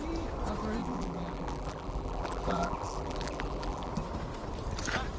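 People walking a dirt bush trail: footsteps and rustling, with quiet, indistinct talk in the background and a sharp click near the end.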